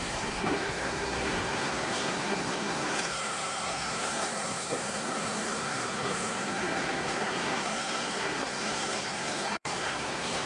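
Steady din of woodworking machinery running on a drumstick production line. It is briefly cut off about nine seconds in.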